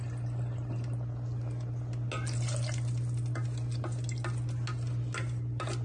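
Wooden spoon stirring a thin, watery pea masala in a stainless steel pressure-cooker pot. From about two seconds in, irregular knocks and clicks come as the spoon hits the pot's side, over a steady low hum.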